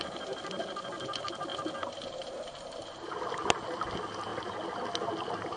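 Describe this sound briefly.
Underwater water noise: a steady hiss and wash, with many faint scattered clicks and crackles.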